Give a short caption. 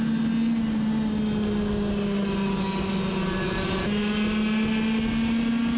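Racing kart engine running at speed, heard onboard. Its pitch climbs slowly along the straights and drops back into the corners.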